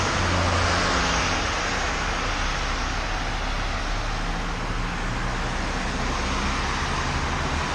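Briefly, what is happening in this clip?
City street traffic: cars passing on the road, their engine and tyre noise swelling and fading several times over a steady hum.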